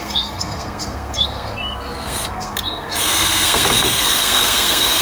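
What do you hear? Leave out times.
Cordless drill-driver driving screws into featheredge cladding boards on a timber shed, running in several separate bursts.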